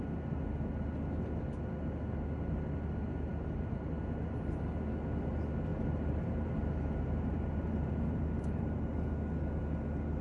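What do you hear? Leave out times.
Steady engine and airflow noise inside a passenger aircraft cabin in cruise flight, with a low hum and a thin steady whine.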